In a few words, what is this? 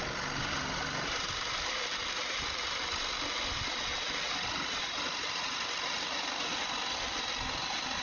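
jigsaw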